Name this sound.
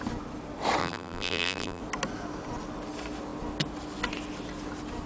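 sewing machine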